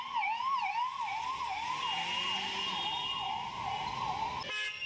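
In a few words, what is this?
siren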